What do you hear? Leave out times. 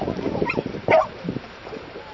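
A dog giving a few short, high yipping barks.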